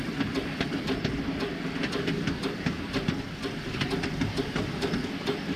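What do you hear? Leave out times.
A 7¼-inch gauge miniature steam locomotive running along its track, heard from right behind its chimney: a steady rumble of running noise laced with many small clicks from the wheels on the rails.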